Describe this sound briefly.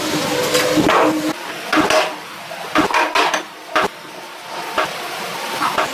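Thick wooden boards knocking and clattering as they are set down and shifted on a wooden workbench.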